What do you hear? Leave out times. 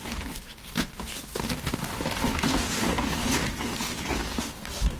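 Hands crushing and crumbling blocks of reformed gym chalk into powder: a dense, irregular crunching and crackling.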